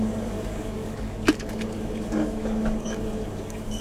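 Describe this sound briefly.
Convenience-store ambience: a steady electrical hum from the shop's refrigerated coolers and air conditioning, with faint background voices. A few short clicks and clinks come as drink cans are handled on a cooler shelf.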